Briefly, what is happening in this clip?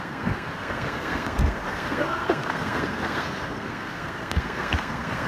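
Whitewater rapids rushing steadily around an inflatable raft, with a few short knocks and splashes as the raft rides down through them.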